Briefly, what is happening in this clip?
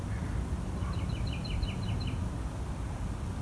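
Crow cawing faintly.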